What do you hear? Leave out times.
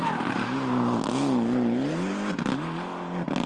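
Mitsubishi Lancer Evolution X rally car's turbocharged four-cylinder engine revving hard through the gears on gravel, its pitch rising and falling and wavering quickly as it is driven through bends.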